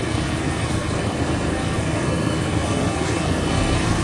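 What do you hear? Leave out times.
Diesel locomotive hauling a passenger train, its engine running with a steady drone that grows gradually louder as it approaches.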